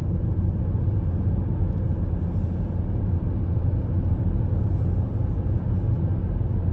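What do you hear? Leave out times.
Car driving on the road: a steady low rumble of road and engine noise, with a few light knocks along the way.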